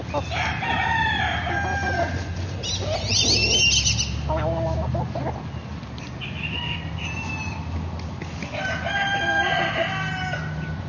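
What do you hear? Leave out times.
Roosters crowing again and again, one of them an Olive Egger rooster, with hens clucking in between; about eight calls come one after another, one pitched higher than the rest.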